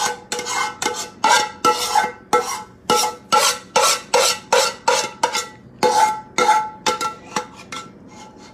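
A spoon scraping sauce out of a saucepan in quick repeated strokes, about two a second, each with a short ring from the pan; the strokes fade to light ticks near the end.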